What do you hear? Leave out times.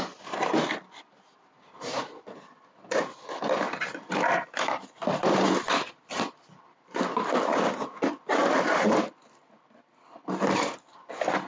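Cardboard box being opened and unpacked by hand: flaps, an inner carton and a foam sheet scraping and rustling in irregular bursts.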